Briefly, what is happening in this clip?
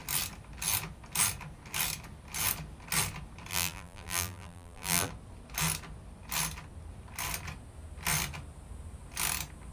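Ratchet wrench clicking as a bolt is tightened.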